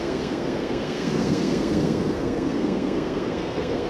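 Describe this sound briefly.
Breaking surf washing up the beach, a continuous rushing that swells and eases as the waves come in, with wind buffeting the microphone.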